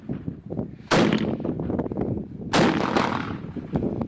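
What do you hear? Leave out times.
AK-47-pattern pistol firing semi-automatic 7.62×39 mm rounds.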